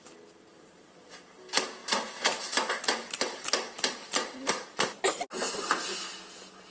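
A plastic toy pony figure knocked repeatedly against a pile of paper scraps on a table: a quick run of sharp taps, about four a second. The taps start about one and a half seconds in and stop about a second and a half before the end.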